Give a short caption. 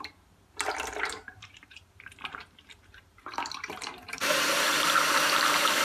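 Fresh cream pouring and splashing into a stainless-steel bowl.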